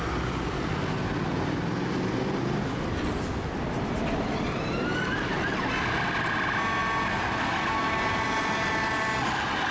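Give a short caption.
Police car siren moving through traffic, switching between a slow rising-and-falling wail and a fast warbling yelp over the noise of engines and tyres.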